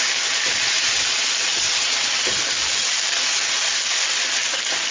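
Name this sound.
frying food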